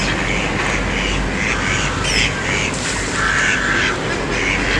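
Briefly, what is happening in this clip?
Ducks quacking now and then on a pond, over a steady low rumble.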